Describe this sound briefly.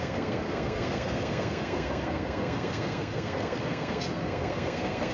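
Freight train of loaded flatcars rolling steadily past at close range: a continuous rumble of steel wheels on rail with a running clickety-clack over the rail joints.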